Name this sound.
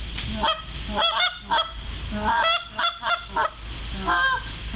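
goose call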